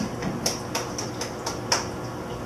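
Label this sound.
clicks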